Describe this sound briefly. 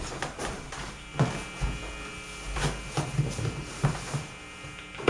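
Handling noise and scattered knocks and taps as an acoustic guitar is picked up and the player settles onto a stool.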